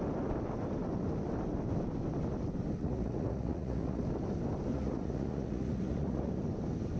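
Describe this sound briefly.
Wind rushing over the microphone of a moving two-wheeler, with steady engine and road noise underneath.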